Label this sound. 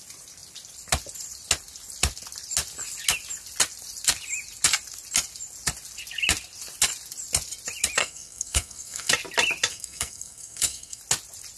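hand tool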